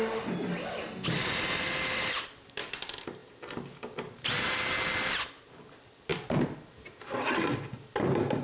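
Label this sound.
handheld vacuum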